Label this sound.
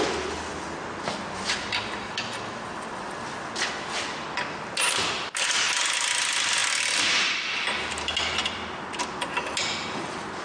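impact wrench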